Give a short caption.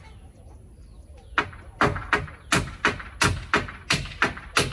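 Hammer striking nails into the wooden roof timbers.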